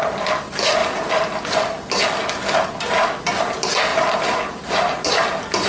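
Slotted wooden spatula stirring puffed makhana in ghee in a frying pan, with repeated scraping, rustling strokes about twice a second as the seeds tumble. The makhana are being roasted on a slow flame until crisp.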